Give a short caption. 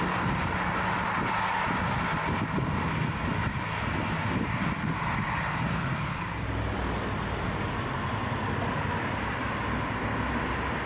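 Cars driving past on a country road, engine and tyre noise swelling and fading several times as each goes by.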